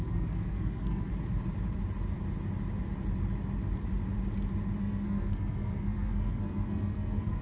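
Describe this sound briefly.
Car driving on a snowy, slushy road, heard from inside the cabin: a steady low rumble of tyres and engine.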